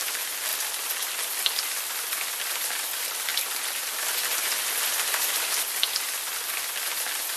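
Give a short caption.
Heavy rain pouring steadily, with louder drop hits now and then.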